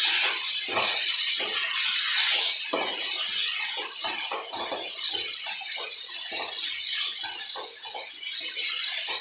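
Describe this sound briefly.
Chicken and tomato paste sizzling in a karahi while being fried, with a wooden spatula scraping and knocking against the pan as it is stirred.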